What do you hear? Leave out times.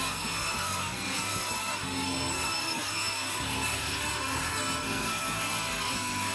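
Table saw running with a steady motor whine while its blade rips long wooden boards.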